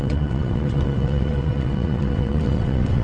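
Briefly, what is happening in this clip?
Steady cabin noise inside a Boeing 737-800: the rush of its CFM56-7B jet engines and airflow, a deep rumble with a constant mid-pitched whine over it.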